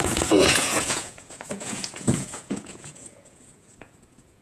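Handling noise: rustling and light clicks from a camera and a paper airplane being picked up and moved, with a brief vocal sound about half a second in. It thins out to a few faint clicks and is near silent for the last second and a half.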